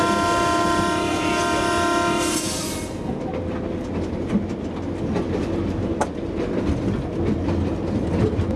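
A train whistle sounds one long, steady, many-toned blast from the locomotive, which stops about two and a half seconds in. After it comes the steady running rumble of the train, with scattered clicks and clatter of the wheels over rail joints and pointwork.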